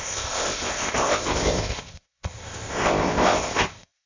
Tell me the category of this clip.
Sound effects > Objects / House appliances